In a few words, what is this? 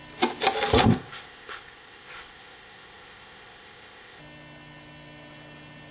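knocks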